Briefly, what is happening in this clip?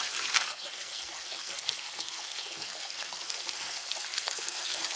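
Water of a small stream trickling and splashing over rocks, a steady hiss.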